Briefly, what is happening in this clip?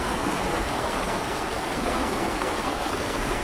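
Steady rushing of a mountain creek: an even, unbroken water noise.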